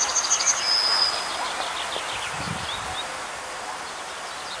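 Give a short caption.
Songbirds singing in short chirped and trilled phrases, several times through, over a steady outdoor hiss with a few soft low thumps.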